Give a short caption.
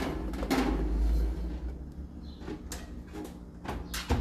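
Aluminium baking pan being put on a metal oven rack and the oven door shut: a series of knocks and clatters over a low rumble.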